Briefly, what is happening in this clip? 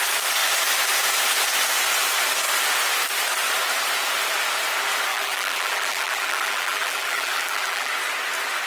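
Chocolate sauce sizzling and bubbling on a preheated cast-iron sizzler plate.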